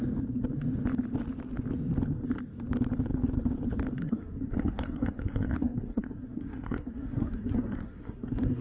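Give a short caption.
Mountain bike ridden fast over a dirt forest trail: tyre rumble and frequent knocks and rattles as it hits bumps, under wind buffeting the action-camera microphone and a steady low hum.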